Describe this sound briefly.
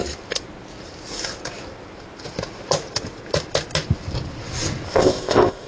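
Scattered light clicks and taps of plastic-cased trading cards being handled and stood up on a table.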